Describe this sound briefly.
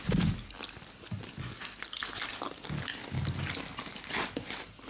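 Close-miked mouth sounds of eating soft agege bread, fried plantain and mashed ewa agoyin beans: irregular chewing, wet lip smacks and clicks, with a few louder bites and mouth noises scattered through.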